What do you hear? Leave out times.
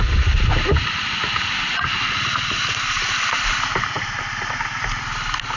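Motorcycle riding through a flooded road in the rain: a steady rush of water washing around the tyres over the low run of the engine, with sharp ticks of raindrops hitting the camera scattered throughout.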